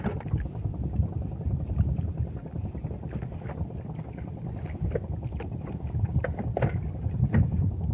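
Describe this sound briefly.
Steady wind and water noise on a small boat at sea, with scattered sharp clicks and knocks.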